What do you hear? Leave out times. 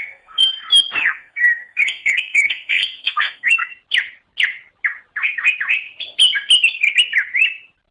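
Cucak ijo (green leafbird) singing in long bursts of rapid, varied chattering and whistled notes.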